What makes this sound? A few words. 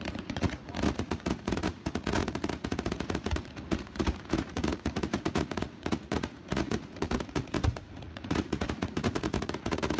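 fireworks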